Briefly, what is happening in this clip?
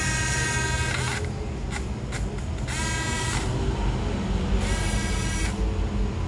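The robot's small DC wheel motors whine as the wheels spin freely, stopping and starting again a few times as a hand in front of the ultrasonic sensor triggers the robot's obstacle stop.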